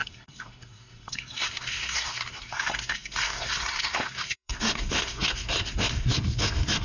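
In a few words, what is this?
fish scaling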